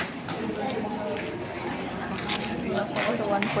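Table tennis ball clicking a handful of times at irregular intervals on the table and paddles, over background chatter.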